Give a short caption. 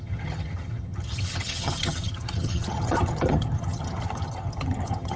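Coolant pouring from a disconnected coolant pipe into a drain bucket in a steady stream. The coolant is thick and mixed with oil from a leaking transmission fluid cooler. A few sharp knocks sound against the steady flow.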